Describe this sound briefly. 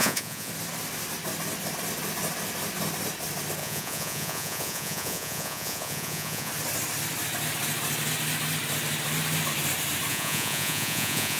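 A 1974 MGB's 1.8-litre B-series four-cylinder engine being started for the first time after a nut-and-bolt rebuild.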